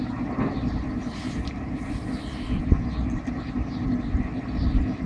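Aeration in a fish tub: air bubbling steadily from a submerged hose, over a steady low hum.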